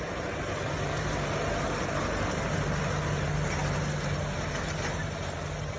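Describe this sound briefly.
A New Holland tractor's diesel engine running steadily.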